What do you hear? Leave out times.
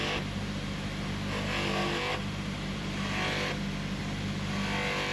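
Polishing machine motor running with a steady low hum, while a watch case is worked against the spinning polishing wheel in repeated strokes.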